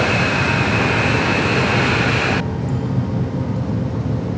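A loud, steady rushing roar that cuts off abruptly a little past halfway, leaving a low rumbling hum.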